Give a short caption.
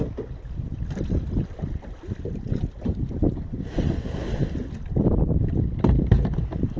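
Wind buffeting the microphone: a rumbling, gusty noise that swells and eases irregularly.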